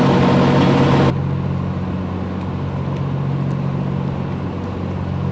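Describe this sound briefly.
Heavy truck engines of fire apparatus idling, a steady low hum.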